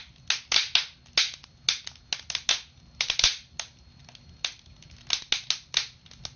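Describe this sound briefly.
Wood fire crackling.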